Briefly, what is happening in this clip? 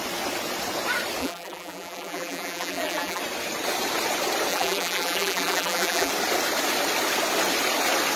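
Rushing water of a rocky forest stream tumbling over boulders, a steady hiss.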